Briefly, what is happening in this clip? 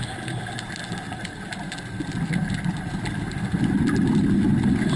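Scuba diver breathing through a regulator underwater: a short hiss on each inhale.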